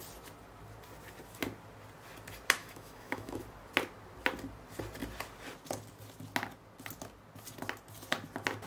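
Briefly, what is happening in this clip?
Hands handling an old hardback book on a table.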